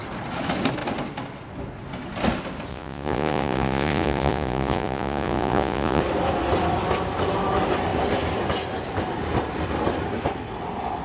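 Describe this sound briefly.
Electric tram cars of Alexandria's Raml line running along the rails, with a rumble of wheels on track and a whine that rises and falls in pitch.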